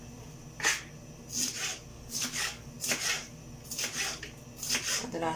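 Kitchen knife slicing a green vegetable on a plastic cutting board: a series of short, irregular cutting strokes, about one or two a second.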